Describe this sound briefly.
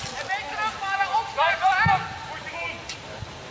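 Football players shouting and calling to each other across the pitch in short, high-pitched bursts.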